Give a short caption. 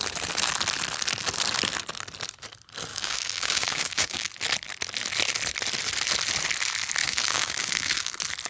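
Clear plastic shrink wrap crinkling and crackling as it is peeled off and crumpled away from a jar.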